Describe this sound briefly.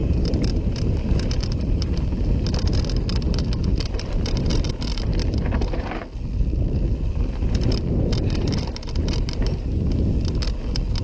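Full-suspension mountain bike descending a dirt trail at speed: wind rumbles on the handlebar camera's microphone over the tyres on dirt, with a constant rattle and clatter from the bike over the bumps.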